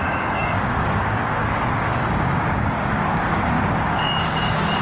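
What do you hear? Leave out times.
Coaster commuter train rolling past on curving track, pushed by its EMD F40PH diesel locomotive at the rear: a steady rumble of the working diesel and the wheels on the rails.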